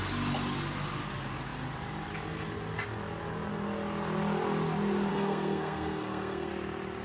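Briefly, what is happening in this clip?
A motor vehicle engine running, its pitch rising and falling as it revs.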